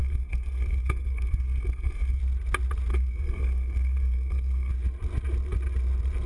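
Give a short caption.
Steady low wind rumble on the microphone of a handlebar-mounted camera on a cyclocross bike riding a leaf-covered dirt trail, with frequent clattering knocks as the bike goes over bumps.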